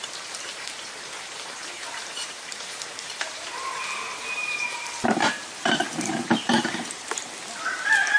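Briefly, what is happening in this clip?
Chickens calling.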